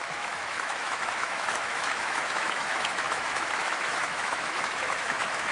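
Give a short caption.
Audience applauding.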